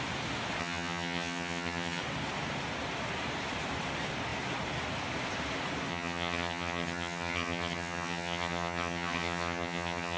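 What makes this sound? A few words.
hiss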